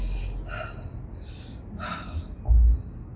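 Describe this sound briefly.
Short, hissing breaths blown hard out through the mouth, four in quick succession.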